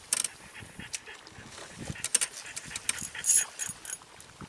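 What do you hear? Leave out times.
Clicks and rattles of a spinning reel being wound and handled.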